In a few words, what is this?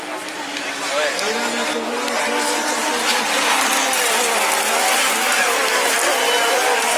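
race car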